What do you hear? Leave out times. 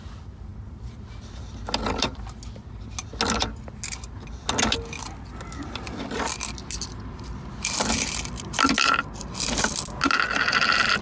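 Coins clinking as they are pushed into and taken out of a car console's spring-loaded coin holder.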